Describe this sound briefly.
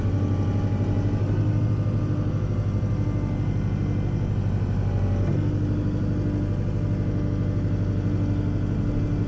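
Compact tractor engine running steadily, heard from inside the cab while the tractor is driven slowly.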